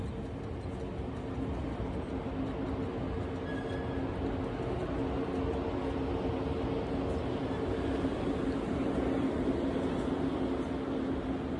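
Berlin S-Bahn electric train moving through the station, a steady hum with two held tones that comes in about one and a half seconds in and grows louder toward the end.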